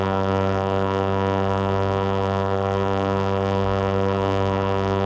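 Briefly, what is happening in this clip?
Suzuki GSX-R150's single-cylinder engine running hard at high revs on a top-speed run, a steady drone whose pitch creeps slowly upward as the bike gains speed.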